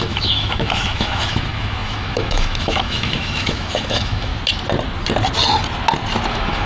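Plastic RV water-fill inlet being worked by hand, its flap and fitting giving a scatter of sharp plastic clicks and knocks at irregular intervals over a low steady hum.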